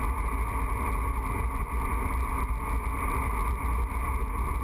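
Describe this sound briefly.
Steady wind rush and road rumble on a bicycle-mounted camera during a fast descent, a loud unbroken roar heavy in the deep buffeting, with a constant hum over it.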